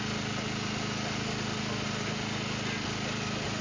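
A small engine running steadily, with a constant low hum that does not change in level or pitch.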